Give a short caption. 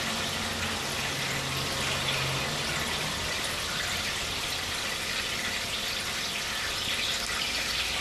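Aquarium water trickling and splashing steadily, a constant hiss with no pauses.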